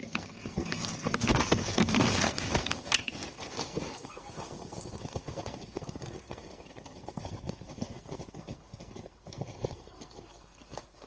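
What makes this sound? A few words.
rustling vegetation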